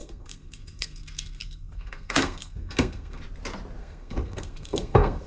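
Quick clicking and clattering of small hard objects, with three louder knocks in the second half, over a steady low rumble.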